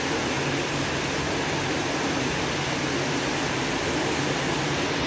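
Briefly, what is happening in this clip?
Heavy rain pouring down in a steady, dense hiss, unbroken throughout.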